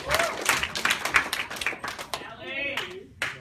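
A small audience clapping, many quick hand claps that thin out and stop about two seconds in, with a voice heard briefly near the end.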